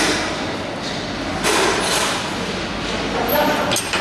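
Scraping and rustling from pliers and gloved hands twisting the replacement heat wire at the L-bar sealer's terminal. Two louder scrapes come, one at the start and one a little under two seconds in, and a sharp click comes near the end.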